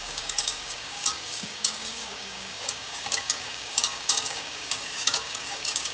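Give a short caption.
Wire whisk scraping and clicking against the sides and bottom of a stainless steel saucepan, whisking butter and flour into a roux, over a light sizzle from the heated pan.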